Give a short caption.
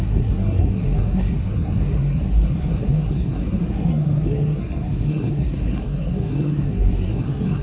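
Low rumble of an airliner taxiing, heard from inside the cabin: engines at taxi power and wheels rolling on the taxiway, with a steady low hum underneath.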